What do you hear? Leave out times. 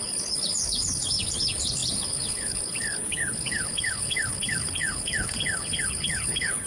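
Insects calling steadily.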